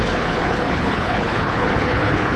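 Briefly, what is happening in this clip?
Outdoor traffic and machinery noise with a faint steady hum.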